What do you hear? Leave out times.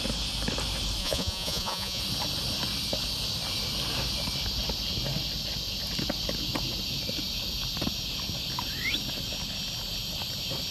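A dog eating dry kibble, its chewing heard as scattered small crunches and clicks, over a steady high insect chorus of crickets chirring.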